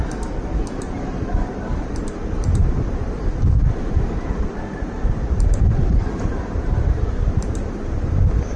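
Light clicks of a computer mouse button, about six quick double ticks spaced irregularly, over a low rumble with a few soft dull thumps.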